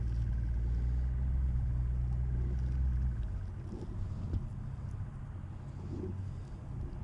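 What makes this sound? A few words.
outboard motor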